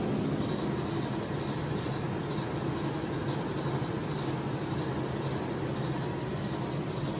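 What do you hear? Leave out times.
Industrial water chiller (150,000–163,000 kcal/h chilled-water unit) running on test, its refrigeration compressors working: a steady, loud machinery drone with a constant low hum.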